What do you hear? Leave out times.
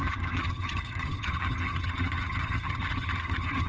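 Steady deep rumble and buffeting from a bicycle-mounted camera riding a gravel road: tyres rolling over loose stones and wind on the microphone.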